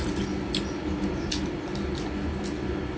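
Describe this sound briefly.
Crunching of crispy fried dried anchovies being chewed: irregular sharp crackles, with a steady low hum underneath.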